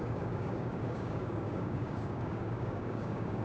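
Steady in-cabin drone of a car driving along a road: low road and engine noise, even throughout.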